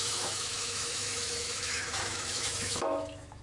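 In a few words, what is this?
water tap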